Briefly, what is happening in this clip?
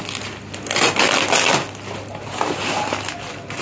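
Corrugated cardboard and woven plastic sack packaging being cut with a knife and torn apart by hand.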